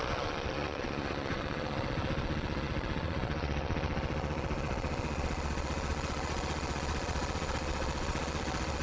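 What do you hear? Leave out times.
Motorcycle engine running at low trail speed, a steady rumble whose pitch shifts a little with the throttle.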